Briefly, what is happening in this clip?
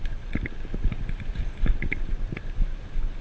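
Bicycle rolling along a forest track, heard from a handlebar-mounted action camera: a steady low rumble of tyres and vibration, with frequent clicks and rattles from bumps in the path.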